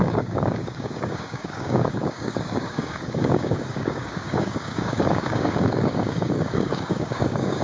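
Wind rushing over the microphone in uneven gusts, mixed with skis scraping over snow in a snowplow.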